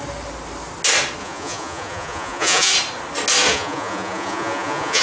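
Metal doors of a wood-fired clay brick oven being swung shut and closed up, six sharp metal clanks spread over several seconds, some in quick pairs.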